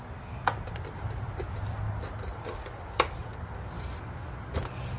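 Small red potatoes being handled and set down on a table: four short sharp knocks, the loudest near the end, over a low rumble of handling noise.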